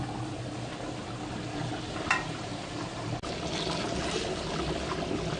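Stew boiling and bubbling in a large cauldron over a wood fire, with one sharp metal clank about two seconds in as the pot's aluminium lid is handled.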